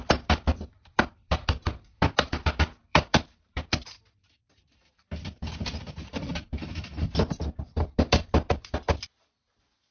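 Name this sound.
hammer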